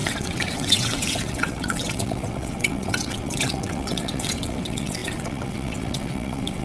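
Water poured from a bowl into a hot pan of curry, dripping and splashing in small scattered drops, with light taps of a spatula scraping the bowl out.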